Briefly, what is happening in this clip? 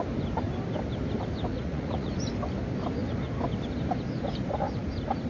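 Chickens clucking in many short, quick calls, some low and some high, over a steady rushing background.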